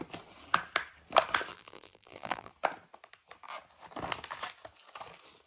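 A Hot Wheels carded blister pack being torn open by hand: the cardboard backing card bending and ripping and the plastic blister crinkling, in irregular crackles and rips.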